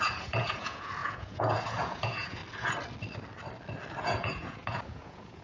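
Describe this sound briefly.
Plastic dough scraper scraping and knocking against the inside of a glass bowl, freeing leftover sticky rye dough: a series of scrapes and clicks with a light ring.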